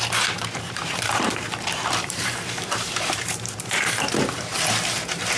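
Paper rustling as a thick handmade altered book is handled and turned over: stiff collaged pages and board covers brushing and flapping, with a few sharp knocks and taps.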